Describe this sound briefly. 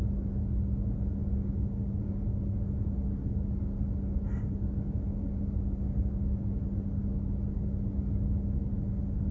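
Steady low drone of a container ship's machinery under way.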